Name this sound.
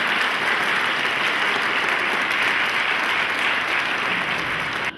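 audience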